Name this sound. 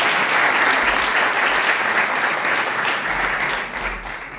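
applause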